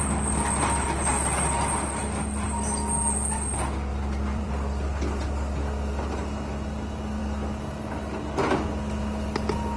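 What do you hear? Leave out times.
Tracked hydraulic excavator demolishing a building: its diesel engine running steadily under load while the bucket tears at the walls and debris crashes and clatters down.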